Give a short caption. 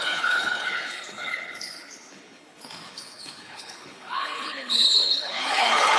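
Basketball game sound in a gymnasium: a basketball bouncing on the hardwood court amid players' and spectators' voices.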